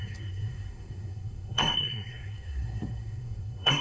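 A high, bell-like metallic chime struck about every two seconds, each strike ringing out slowly before the next, over a low steady hum.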